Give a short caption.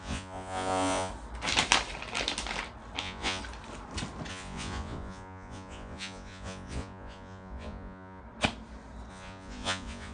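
Small dogs moving about on a laminate wood floor: irregular sharp clicks and taps.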